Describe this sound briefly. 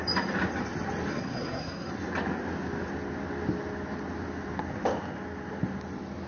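Hitachi Zaxis hydraulic excavator at work digging soil: a steady engine hum with a higher hydraulic tone that comes and goes as the boom and bucket move, and several sharp clanks from the bucket and its linkage.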